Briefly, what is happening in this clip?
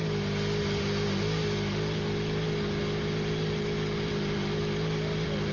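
Yamaha MT-09 inline three-cylinder engine of a cross car idling steadily, heard from inside the cockpit.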